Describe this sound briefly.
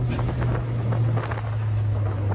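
Turbocharged VQ35 V6 of a single-turbo Infiniti G35, heard from inside the cabin under acceleration.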